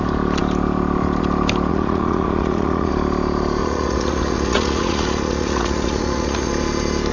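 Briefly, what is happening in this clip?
Battery-powered electrofishing machine (a 22-MOSFET fish shocker) giving a steady electrical buzz, with a faint high whine coming and going and scattered sharp clicks and crackles.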